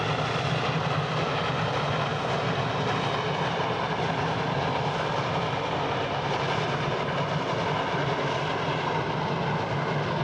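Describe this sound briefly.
Steam locomotive hauling a passenger train past under heavy steam, its exhaust and running gear a loud, steady rush.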